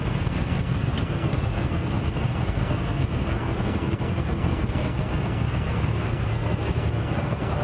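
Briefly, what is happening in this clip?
Mazda Miata race car's four-cylinder engine running hard under load, heard from inside the stripped, caged cockpit. Its pitch climbs slowly, drops back at each shift and climbs again, over steady road and wind noise.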